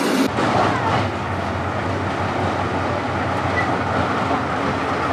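Soviet T-55 tank on the move: its V-55 V12 diesel engine running steadily under the clatter of its steel tracks. The sound changes abruptly about half a second in, where the footage cuts to the tank driving.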